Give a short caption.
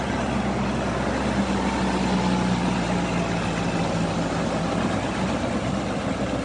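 A tracked farm tractor's diesel engine running under load in a muddy paddy, growing steadily louder as it comes closer.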